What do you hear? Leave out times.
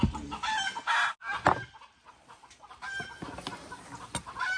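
Chickens clucking in repeated short calls, with scattered sharp knocks mixed in.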